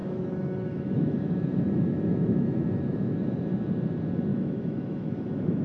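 MBK X-Limit 50cc two-stroke motorcycle, fitted with a Top Performance 50 kit and Voca Rookie exhaust, running at speed with a steady engine note under heavy wind rush on the rider's microphone. The wind and engine get louder about half a second in.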